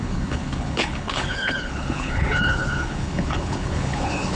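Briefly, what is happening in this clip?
A glass-panelled door's handle and latch clicking as the door is pulled open and walked through.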